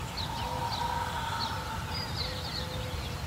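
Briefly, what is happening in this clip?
Outdoor ambience: small birds chirping and trilling over a steady low rumble.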